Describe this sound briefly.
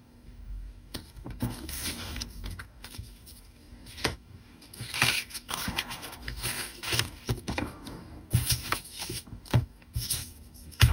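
Cardstock and patterned paper pieces being handled and laid down by hand.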